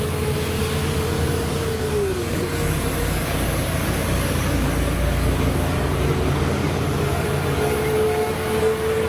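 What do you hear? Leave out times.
Diesel train engine running at a station, a steady low hum with whining tones above it.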